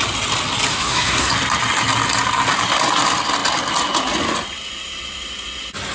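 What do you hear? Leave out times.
Battery-powered Plarail toy train, a Keikyu 1000 series model, running on plastic track: a small electric motor whirring with rapid clicking of wheels over the track joints.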